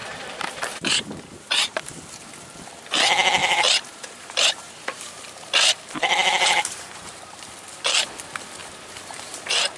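Domestic goats bleating: two long, loud, wavering bleats about three and a half and six and a half seconds in, with several briefer, fainter sounds between them.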